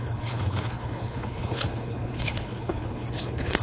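A kitten biting and chewing a dry maple seed (whirlybird): a few scattered small crunches and clicks, over a faint steady low hum.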